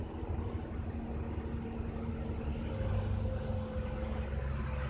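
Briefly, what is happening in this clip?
Hino 500 FM260TI truck's six-cylinder diesel engine running steadily under way, heard inside the cab.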